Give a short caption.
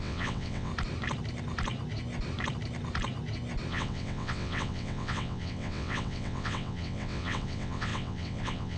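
A man chewing a mouthful of gabagool (capicola, a cured pork cold cut) close to the microphone, the chews repeating in an even rhythm over a steady low hum.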